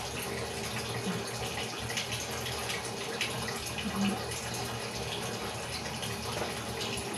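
Steady hiss of light rain falling, with a few faint clicks of a metal spoon against a plate.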